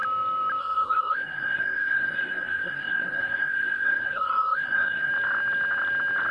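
WEFAX (radiofax) weather-chart signal from a shortwave receiver: a steady whistle tone with a short tick about twice a second. About a second in it steps up in pitch, dips back briefly near the middle, then turns into a rapid flutter as picture lines are sent.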